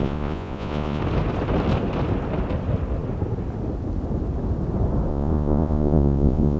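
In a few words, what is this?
rumble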